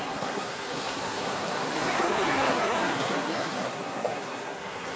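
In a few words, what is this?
ocean waves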